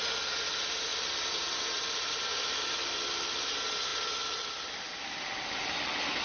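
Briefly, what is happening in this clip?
Band sawmill cutting teak logs: the blade running through the wood with a steady, hissing noise over the motor's hum.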